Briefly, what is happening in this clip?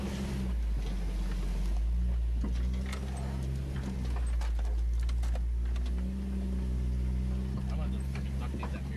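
Jeep engine running at low trail speed, heard from inside the cab, its pitch rising and falling with the throttle, with scattered knocks and rattles from the body over rough ground.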